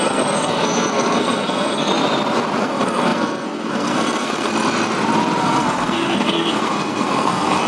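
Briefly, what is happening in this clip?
Motorcycle moving slowly in dense city traffic: its engine and the surrounding trucks and cars make a steady traffic rumble, with a few faint high tones above it.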